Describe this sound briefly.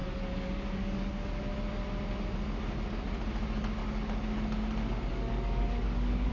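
Power steering pump of a 1978 Ikarus 250.12 bus whining over the bus's running diesel engine.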